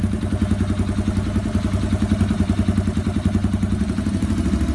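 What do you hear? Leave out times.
Yamaha YBR 125G's single-cylinder four-stroke engine, breathing through an aftermarket SC Project-style cut exhaust, idling steadily.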